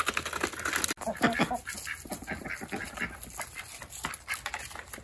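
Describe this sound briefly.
Ducks and chickens feeding from a plastic trough.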